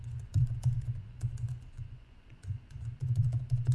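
Typing on a computer keyboard: quick runs of keystrokes with a low thud under each, easing off briefly about halfway through.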